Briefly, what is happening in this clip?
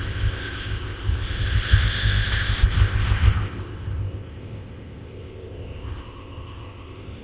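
Yamaha snowmobile engine running under way, its pitch rising and falling with the throttle.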